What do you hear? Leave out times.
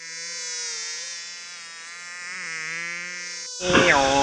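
Cicadas buzzing in a steady, dense drone.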